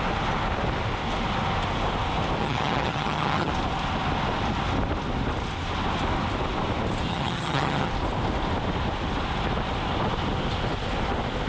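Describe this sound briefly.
Steady, loud wind rush on the microphone of a camera riding along with a road-bike race pack, with road and tyre noise beneath it.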